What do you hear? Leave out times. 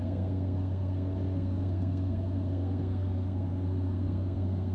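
Cessna Caravan's Pratt & Whitney PT6A turboprop and propeller heard from inside the cabin during takeoff and climb-out: a loud, steady deep drone with a strong low propeller hum that holds constant throughout.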